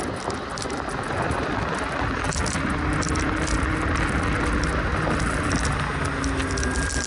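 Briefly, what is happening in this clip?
Continuous rumble and rattling of a vehicle in motion, with frequent small clicks and clatter.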